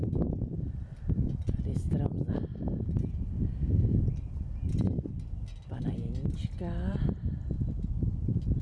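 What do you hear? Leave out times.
Strong wind buffeting the microphone.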